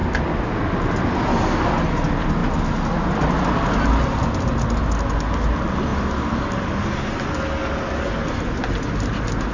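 Street traffic noise: a steady hum of vehicles on the road, swelling slightly about halfway through as one passes.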